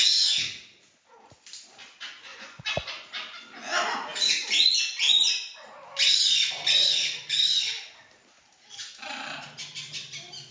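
Loud, high-pitched animal cries in three spells of quick repeated calls, with softer calls near the end.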